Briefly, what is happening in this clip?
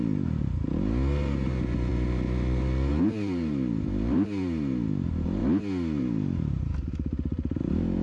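Dirt bike engine idling steadily.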